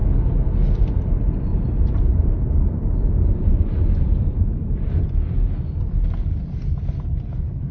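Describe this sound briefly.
Cabin sound of a Hyundai Sonata Hybrid driving slowly.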